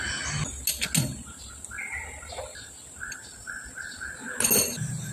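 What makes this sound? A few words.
bird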